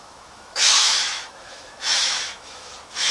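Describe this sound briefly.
A lifter's forceful breaths between reps of a heavy barbell back squat.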